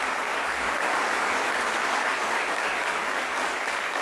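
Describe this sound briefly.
A large audience applauding.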